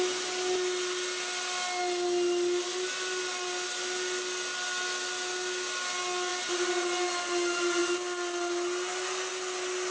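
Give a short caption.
Electric circular saw running steadily as it cuts lengthwise along a heavy wooden beam: a constant motor whine that sags slightly in pitch now and then under the load, over a steady hiss of sawing.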